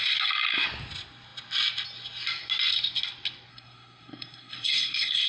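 Clattering and scraping of small hard objects in several short bursts, with a low thump about half a second in, played back through laptop speakers.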